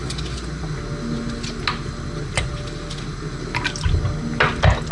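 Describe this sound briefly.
Potato pieces cut by hand with a knife dropping into a bowl of water, with water dripping and scattered small clicks.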